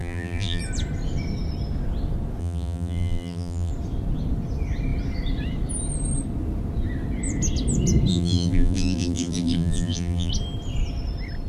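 Small birds chirping and twittering, many short chirps and a few whistled notes, busiest in the second half, over a steady low background rumble.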